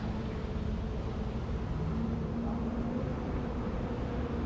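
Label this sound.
engine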